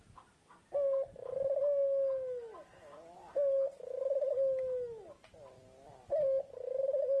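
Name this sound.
dove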